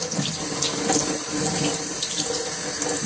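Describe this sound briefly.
Kitchen faucet running, its stream splashing onto a cloth baseball cap and into a stainless steel sink, the pitch of the splashing shifting as the cap is turned under the water.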